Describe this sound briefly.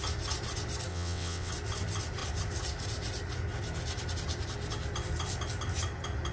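Hand-sanding a wooden pen blank spinning on a wood lathe: a continuous abrasive rubbing hiss with a fast, even pulsing, over the lathe's steady low motor hum.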